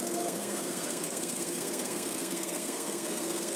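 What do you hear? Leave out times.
Small go-kart engines running as karts lap a track.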